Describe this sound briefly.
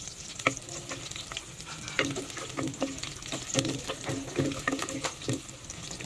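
Garlic cloves and whole spices (star anise, cinnamon, cloves) sizzling gently in oil in a glazed clay pot, with a steady hiss.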